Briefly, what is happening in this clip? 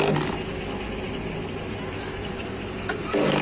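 ACA espresso machine's pump running with a steady buzz as it pushes water through the group head.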